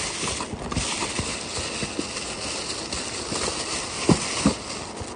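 Plastic packaging crinkling and rustling, with scattered light clicks and knocks, as a bag of vanity-mirror light bulbs is handled in a cardboard box.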